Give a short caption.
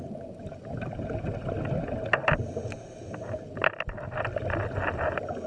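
Scuba diver breathing through a regulator underwater.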